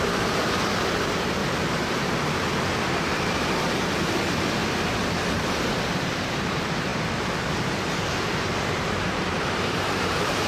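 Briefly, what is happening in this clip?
Heavy traffic of many motor scooters passing at close range: a steady mass of small engines running, with single scooters' engine notes rising and falling as they go by.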